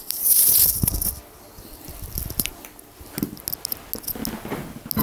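Handling noise: a brief rustle near the start, then a series of small, irregular clicks and taps.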